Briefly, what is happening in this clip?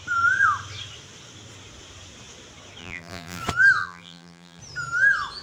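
Birds chirping.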